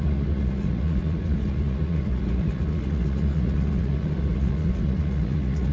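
Jet airliner engines and cabin noise heard from inside the passenger cabin while the plane taxis: a steady low rumble with a constant hum, no spool-up.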